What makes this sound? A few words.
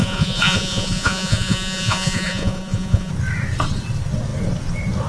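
frying food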